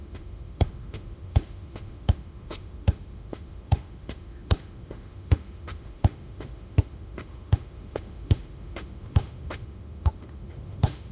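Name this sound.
basketball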